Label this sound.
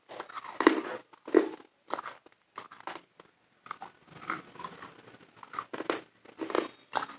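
chewing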